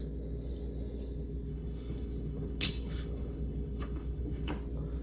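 Bottle caps clicking as they are handled and set down in rows: one sharp click about three seconds in and a few faint clicks near the end, over a steady low hum.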